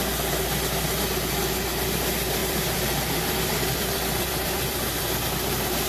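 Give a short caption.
Rotary pressure-washer surface cleaner running over a concrete pad: a steady hiss of high-pressure water jets spinning under the hood, with a steady mechanical hum beneath it.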